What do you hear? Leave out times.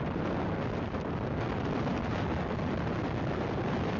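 Steady wind rushing over the phone's microphone from a moving vehicle, a loud even rumble and hiss with no distinct engine note.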